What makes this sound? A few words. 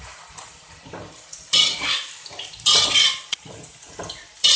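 wok spatula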